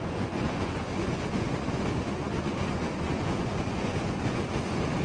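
Steady wind rush and road noise from a 2022 Honda CB500F parallel-twin motorcycle cruising at about 60–70 mph, with the engine's steady drone underneath.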